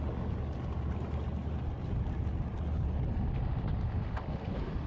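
Steady low rumble aboard a small wooden boat, with wind on the microphone, and a few sharp clicks about four seconds in.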